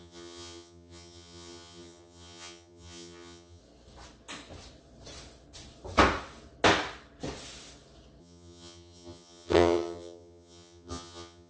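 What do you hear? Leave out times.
Broom sweeping a kitchen floor in repeated short strokes.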